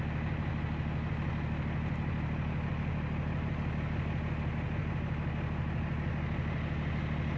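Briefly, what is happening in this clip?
Vehicle engine idling steadily: a low, even drone that holds the same pitch and level throughout.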